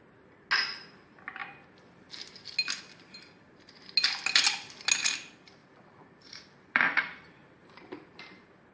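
Ice cubes tipped from a glass bowl into a glass tumbler, clinking against the glass in a quick cluster about four seconds in. Separate sharp glass clinks come before and after.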